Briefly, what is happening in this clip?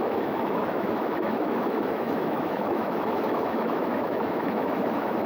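Shallow stream running steadily over bare rock and through a small cascade.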